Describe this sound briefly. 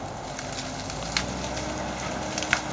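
Fendt Vario 820 tractor's engine running under load while pulling a five-furrow plough through wet ground.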